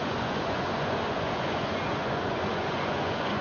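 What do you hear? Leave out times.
Steady road traffic noise of cars and SUVs driving past on a wide road, an even rushing sound that holds at a constant level.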